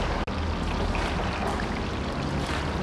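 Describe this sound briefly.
Steady rushing noise of a busy cooking hall, with scattered light clicks and crackles.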